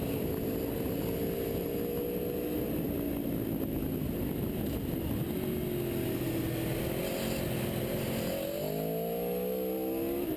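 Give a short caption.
Aprilia Tuono V4R's V4 engine heard from on board while riding, its pitch rising under throttle and falling as it rolls off through the bends.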